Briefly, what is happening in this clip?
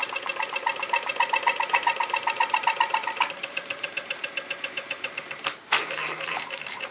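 Stepper motors on a CNC-converted Proxxon mini mill driving the axes through a homing cycle.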